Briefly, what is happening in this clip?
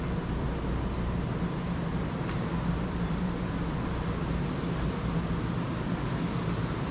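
Steady road and traffic noise heard from a bicycle on the move, with a low hum and a faint steady whine.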